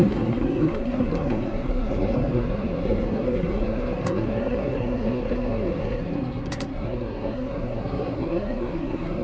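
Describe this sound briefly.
Farm tractor engine running steadily, heard from inside the cab.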